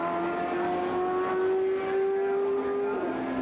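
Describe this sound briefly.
Race car engine accelerating hard through the gears.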